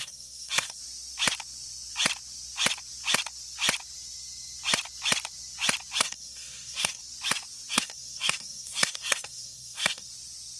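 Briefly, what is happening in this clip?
Tokyo Marui M9A1 electric airsoft pistol firing semi-automatic.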